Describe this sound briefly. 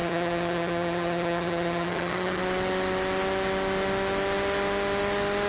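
Rushing wind noise.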